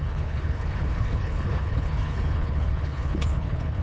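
Cummins ISX diesel of a 2008 Kenworth W900L running steadily at low speed, heard from inside the cab as a low rumble. A single light click comes near the end.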